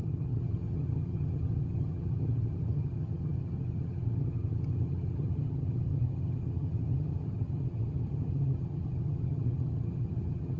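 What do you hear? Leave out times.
An ATR 72-500's PW127 turboprop engine and six-bladed propeller heard in flight from the cabin beside the wing: a steady, unchanging drone with a strong low propeller hum.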